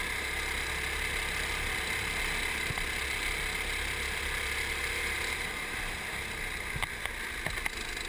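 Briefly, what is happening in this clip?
Go-kart engine running as the kart laps the track, heard from on board the kart. Its pitch rises and falls with the revs through the corners and straights.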